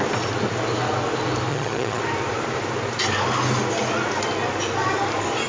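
Spoon stirring and turning cooked rice into chicken masala in a non-stick pan, with a few sharp clinks of the spoon against the pan, the loudest about halfway through. A low steady hum runs underneath.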